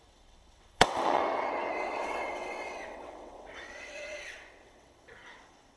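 A single .45 ACP pistol shot about a second in, echoing through the woods, followed by a shot hog squealing: one long squeal of about two seconds, then two shorter squeals.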